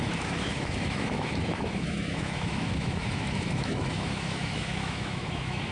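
Motor scooter engine running steadily while riding, with road noise.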